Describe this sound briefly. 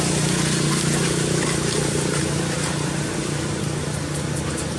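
A motor runs in the background with a low steady drone.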